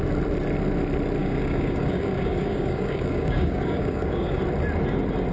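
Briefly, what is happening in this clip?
Touring motorcycle riding at a steady cruising speed: its engine running with dense wind noise over a camera mounted on the bike. The sound holds steady throughout.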